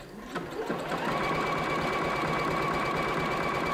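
Juki sewing machine stitching a zigzag on felt: it starts up about half a second in and then runs steadily at speed with a fast, even stitch rhythm.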